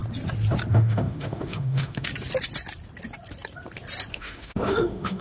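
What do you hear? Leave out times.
Rubbing, scraping and scattered clicks of a phone being handled and repositioned.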